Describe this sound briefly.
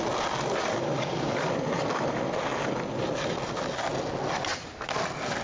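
Skateboard wheels rolling on rough asphalt with a steady rumble.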